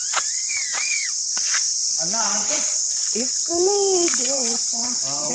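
Insects chirring steadily at a high pitch, with faint voices talking now and then.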